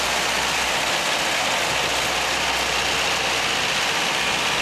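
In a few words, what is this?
engine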